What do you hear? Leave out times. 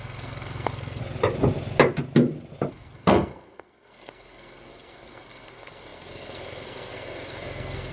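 Kia Morning's small petrol engine idling steadily, louder where it is heard close up in the engine bay.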